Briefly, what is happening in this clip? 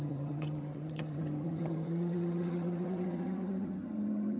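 The Porsche 991.2 Carrera GTS's tuned twin-turbo 3.0-litre flat-six, fitted with larger custom turbos, pulling under hard acceleration.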